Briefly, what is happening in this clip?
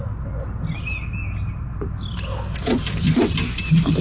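A songbird calling over and over.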